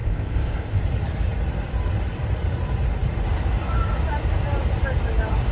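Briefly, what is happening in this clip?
Steady low rumble of a car, heard inside the cabin.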